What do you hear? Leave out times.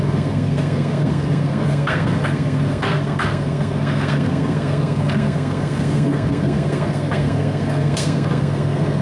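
Indesit IDC8T3 condenser tumble dryer running: a steady motor hum as the drum turns, with irregular light knocks and clicks from the tumbling load.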